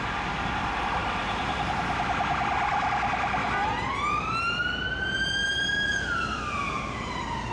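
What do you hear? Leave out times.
Police siren on a Volvo XC90 armed response car, over city traffic. It changes tone several times.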